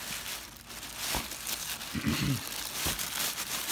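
Crinkling and rustling of tissue wrapping paper being pushed aside by hands inside a cardboard shoe box, a dense run of small crackles.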